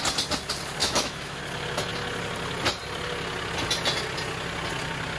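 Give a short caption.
Kubota L4018 tractor's diesel engine running steadily under load while cutting a firebreak.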